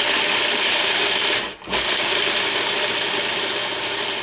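Cuisinart food processor pulsing, its blade grinding walnuts, garlic and Parmesan into fine crumbs for pesto. Two pulses, the motor stopping briefly just before two seconds in and then running on for the rest.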